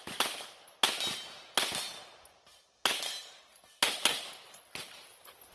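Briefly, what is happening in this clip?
Rapid pistol fire from a Canik METE SFT Pro 9mm competition pistol: sharp shots in quick pairs and short strings.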